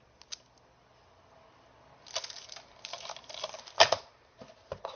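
Pages of a paperback book being flipped and riffled: a run of paper rustles and flaps starting about two seconds in, loudest about four seconds in.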